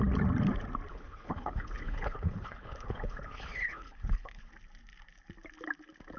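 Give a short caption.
Underwater sound through a diving camera.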